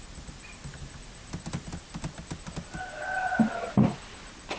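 A quick run of faint clicks, then a short pitched call and one sharp knock about four seconds in, the knock being the loudest sound.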